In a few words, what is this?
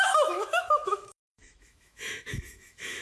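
laughter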